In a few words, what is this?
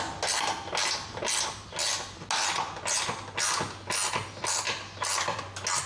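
ratchet wrench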